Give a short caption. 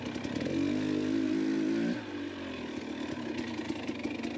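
Dirt bike engine running as the bike is ridden along a rocky single-track trail, its note rising and falling with the throttle.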